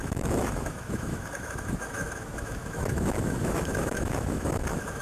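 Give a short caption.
Strong gusty wind buffeting the microphone: a loud, uneven low rumble that swells and dips with the gusts. Road traffic runs behind it.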